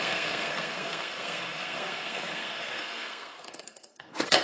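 Electric hand mixer running steadily as its beaters whip a butter mixture in a glass bowl, then switched off about three seconds in and winding down. Two or three sharp knocks follow near the end.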